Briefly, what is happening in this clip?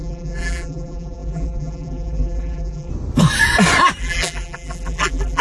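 A person laughing.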